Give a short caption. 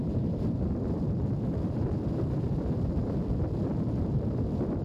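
Wind rushing steadily over a helmet-mounted camera's microphone while riding, mixed with the running of a Junak M12 Vintage 125 cc motorcycle's engine at a steady cruise.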